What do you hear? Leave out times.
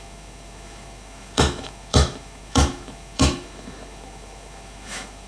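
Sparse, sharp hand-made taps.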